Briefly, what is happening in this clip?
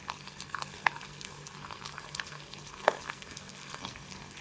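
Spinach and eggs faintly crackling and sizzling as they cook in a small electric pot.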